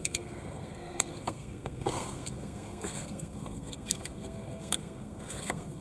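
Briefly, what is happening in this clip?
Small plastic building bricks clicking and rattling as they are handled and pressed together, in many irregular sharp clicks over a faint steady hum.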